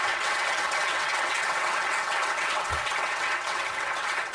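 Steady applause from a large audience, many people clapping at once.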